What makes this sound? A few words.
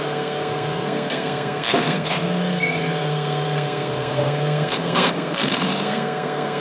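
hand tools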